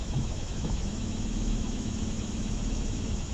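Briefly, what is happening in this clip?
Steady open-air noise on a bass boat on a river.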